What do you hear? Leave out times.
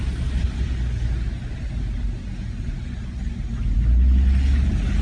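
Inside a moving vehicle's cabin.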